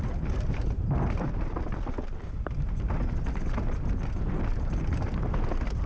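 Downhill mountain bike riding fast over a rocky dirt trail: tyres on loose stones with a constant stream of rattles and knocks from the bike, over heavy wind rumble on the helmet camera's microphone.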